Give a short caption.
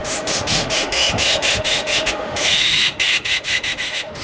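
Turning tool cutting a spinning wooden vase blank on a wood lathe: a continuous rough scraping hiss that flutters rapidly as the edge bites, with shavings flying off.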